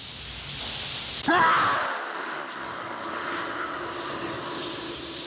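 A rushing, hissing noise fades in, and about a second and a half in a single long note starts with a short upward swoop, then holds steady over the hiss.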